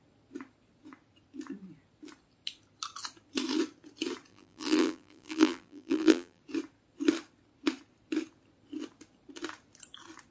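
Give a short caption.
A person chewing crunchy food.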